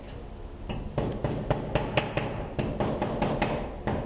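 A mason's hand tool tapping and scraping on mortar at floor level, in quick repeated strokes of about four sharp taps a second, starting about a second in.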